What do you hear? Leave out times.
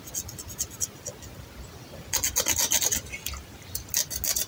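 Feathers being pulled by hand from a scalded hen's carcass.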